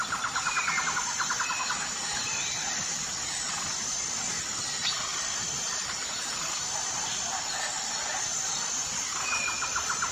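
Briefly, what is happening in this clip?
Nature ambience of birds chirping over a steady high insect drone.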